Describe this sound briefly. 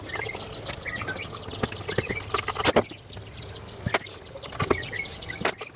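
Irregular clicks and knocks of hands and a screwdriver working on a Faema MPN grinder's metal burr housing.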